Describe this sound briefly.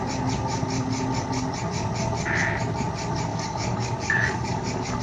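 A 16mm film projector running with the film's soundtrack.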